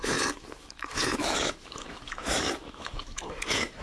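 Kheer (milky rice pudding) being slurped and chewed straight off plates by mouth, without hands: four or five short, loud, hissy slurps about a second apart.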